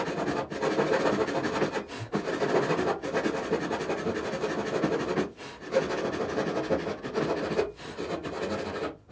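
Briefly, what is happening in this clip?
Handsaw cutting through an MDF board in quick back-and-forth strokes, in four long stretches with short pauses between them, with a few light taps and clicks before the first and after the last.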